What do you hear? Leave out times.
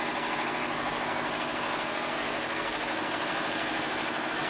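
Lister Petter two-cylinder diesel engine of a standby generator set, just started.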